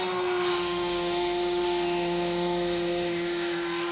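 Propeller-driven radio-controlled model airplane flying overhead, its motor and propeller holding a steady pitch. Some low rumble comes in near the end.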